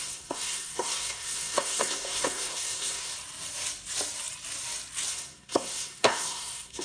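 Wooden spatula stirring a dry-roasted spice mix of lentils, seeds, chillies and dried leaves in an aluminium pot: a steady dry rustle and scrape, broken by repeated sharp knocks of the spatula against the pot, some of which ring briefly.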